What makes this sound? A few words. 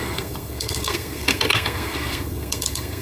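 computer keyboard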